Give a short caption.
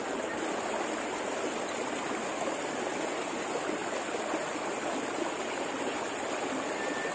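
Steady rush of thermal spring water running down a shallow travertine channel.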